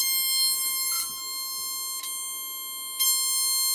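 Steady 1 kHz test tone from an ESP32's built-in DAC, a cosine wave played through a small amplifier and a small round speaker. Its loudness steps down about a second in and back up near the end, as the program cycles through its amplitude levels every second. A faint click comes about once a second.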